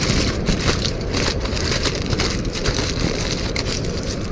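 Aluminium foil crinkling and crackling in the hands as it is folded and crimped around a potato, in many quick irregular crackles, over a steady low rush.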